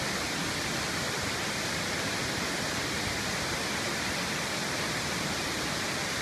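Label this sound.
waterfall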